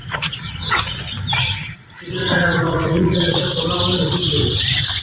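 Outdoor birdsong: a dense chorus of small birds chirping comes in about two seconds in, over a low steady rumble. Before it there are only a few light clicks.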